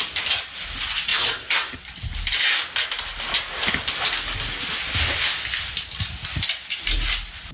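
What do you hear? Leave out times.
Plastic sheeting crinkling and rustling loudly as it is handled and pressed over a window frame, a dense run of crackles.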